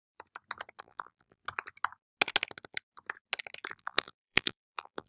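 Typing on a computer keyboard: irregular key clicks, with a quick run of keystrokes about halfway through.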